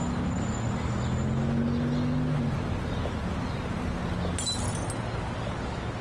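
A low, steady drone of held deep notes that shift pitch a couple of times, with a single sharp glass clink about four and a half seconds in.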